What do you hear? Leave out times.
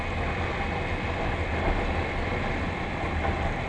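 Motorcycle engine running steadily while riding along a road, with tyre and wind noise.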